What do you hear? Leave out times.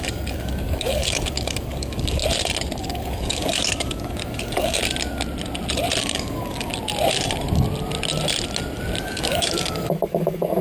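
Mechanical rope ascenders and climbing rope in a frog walker ascent.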